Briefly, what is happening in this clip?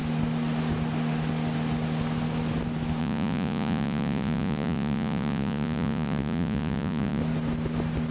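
Outboard motor of a small aluminium boat running at steady cruising speed, a constant drone heard from on board, with wind rushing over the microphone.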